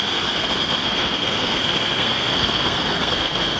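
Steady rush of whitewater rapids, with no let-up in level.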